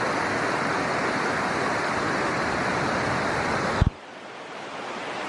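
Spring-runoff stream, a steady loud rush of water, cutting off abruptly about three and a half seconds in to a quieter, more distant rush.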